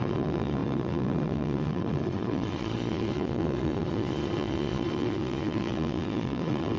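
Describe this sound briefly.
Honda Vario 110 carburetted scooter's single-cylinder four-stroke engine, bored up to a 55 mm piston (about 130 cc), running hard at a steady pitch while the scooter is ridden at speed, with a heavy rush of wind and road noise on the microphone.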